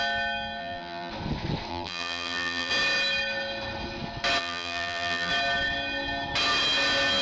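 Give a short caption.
Three church bells swung full circle on counterweighted wooden yokes in the Spanish volteo style, very loud and close, several ringing tones overlapping.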